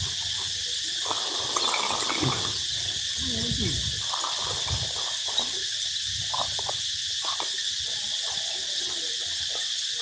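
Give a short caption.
Steady high-pitched drone of insects, crickets or cicadas, with a few faint rustles and knocks mixed in.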